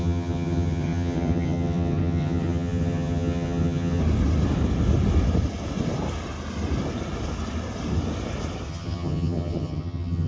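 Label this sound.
tractor engine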